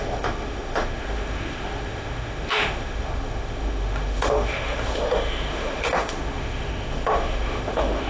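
A metal spoon stirring thick sweet milk pongal in a stainless steel pot, clinking against the pot's sides and bottom about eight times at irregular intervals, the loudest knock about two and a half seconds in.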